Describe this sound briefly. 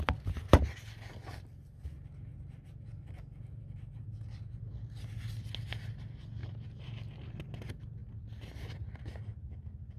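Handling noise of the camera: rustling and scraping as it is moved or rubs against something.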